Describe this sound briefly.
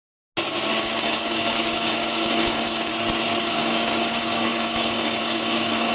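Electric blender grinding grated coconut with mustard seeds: after a few knocks and clatters as the jar and lid are set in place.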